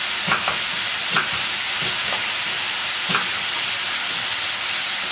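Steady sizzle of chopped onion and carrot frying in vegetable oil in a pan. A knife knocks on a wooden cutting board now and then, about eight times, as a bell pepper is sliced into strips.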